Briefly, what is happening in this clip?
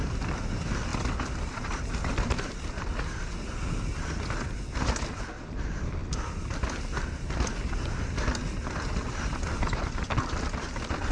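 Mountain bike descending a rough dirt trail at speed: wind rumbling on the microphone, tyres on dirt, and a constant clatter of clicks and knocks from the bike over the bumps.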